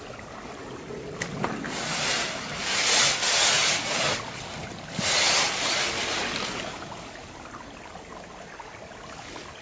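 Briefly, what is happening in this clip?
Warbonnet Superfly hammock tarp fabric rustling in a few short spells as it is pulled out and spread over the ridgeline.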